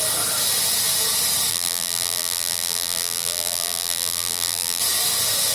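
Steady high-pitched hiss with no other clear sound.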